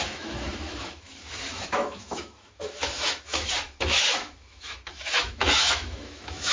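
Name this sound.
drywall blade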